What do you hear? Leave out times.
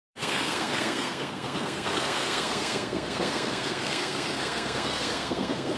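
Wind buffeting the microphone over the steady rush of water along the hull of a boat under way.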